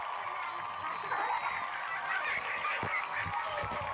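Seawater splashed by hand, one sharp splash at the start and another about three seconds in, with people's voices calling out between.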